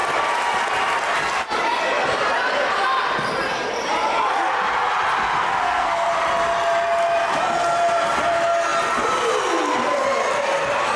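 A basketball being dribbled on a gym floor amid crowd voices. Long held tones that slide in pitch run over it, with one falling tone near the end.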